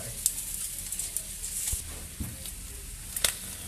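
Fish sizzling and crackling on a charcoal grill, a steady hiss with scattered pops, and a couple of sharp clicks of metal tongs, one about half a second in and one near the end.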